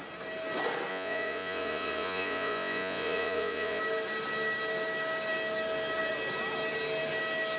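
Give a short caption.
Steady high jet whine from airliners on the apron: several held tones over a hiss.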